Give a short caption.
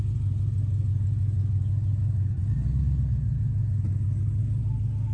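Chevrolet Monte Carlo SS V8 running as the car rolls slowly away, a loud, steady low rumble.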